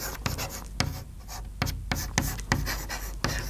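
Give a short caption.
Chalk writing on a chalkboard: a run of short, irregular scratches and taps as an arrow and words are chalked onto the board.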